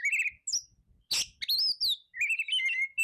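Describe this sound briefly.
Oriental magpie-robin singing.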